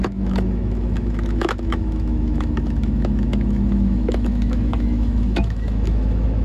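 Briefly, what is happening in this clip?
Mini excavator's engine running steadily under hydraulic load as a screw-cone log splitter drives into a large beech log.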